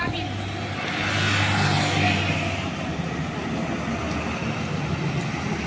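Volkswagen 17.230 EOD diesel city bus passing close by, its engine drone and road noise swelling to a peak about two seconds in, then holding steady.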